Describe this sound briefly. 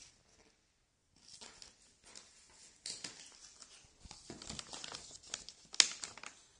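Plastic packaging crinkling and crackling as a bag of dried lamb-ear dog treats is opened and handled, in three stretches of rustling with two short pauses.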